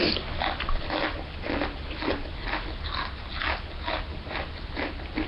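A person chewing a Doritos tortilla chip with the mouth close to the microphone: crisp crunches about three a second, growing fainter as the chip is chewed down.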